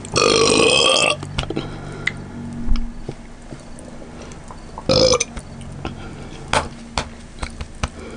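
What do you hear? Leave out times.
A woman burping.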